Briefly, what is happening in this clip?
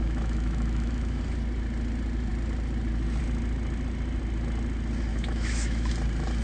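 UAZ Patriot's engine idling, a steady low hum heard from inside the cabin.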